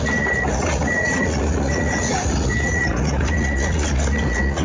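Kobelco excavator's travel alarm beeping, six evenly spaced high beeps about every 0.8 s, over its diesel engine running as the machine moves.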